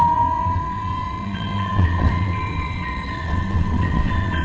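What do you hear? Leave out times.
Hiroden 5100-series low-floor tram car 5108 running, heard from inside the car.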